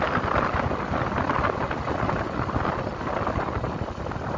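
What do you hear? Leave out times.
Small 150 cc motorcycle running at highway speed, with wind rushing over the microphone.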